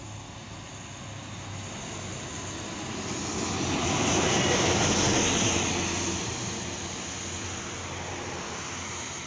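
Škoda 15Tr articulated trolleybus approaching and passing close by on a wet road. It grows louder to a peak about four and a half seconds in, with a high hiss, then fades away. The sound cuts out briefly near the end.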